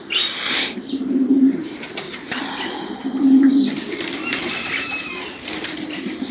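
Racing pigeons cooing, low repeated coos coming every second or two, with a brief flutter of wings about half a second in.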